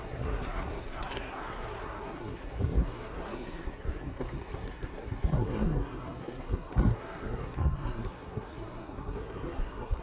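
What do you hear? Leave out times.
Wind buffeting the microphone of a camera on a moving bicycle, a gusty low rumble that swells now and then, over road traffic noise.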